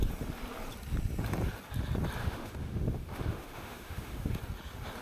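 Wind buffeting an action camera's microphone while moving at speed: a loud, uneven, gusting rumble.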